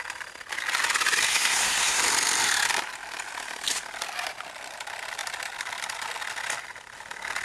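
Small off-road robot car's drive motors and gears running with a rattle. It is loudest for a couple of seconds early on and again near the end, with a few sharp clicks.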